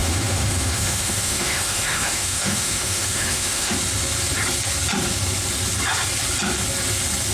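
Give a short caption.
Chicken and vegetables sizzling in a hot frying pan while a wooden spatula stirs and scrapes them.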